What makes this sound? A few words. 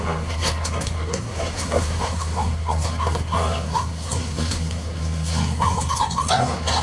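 puppy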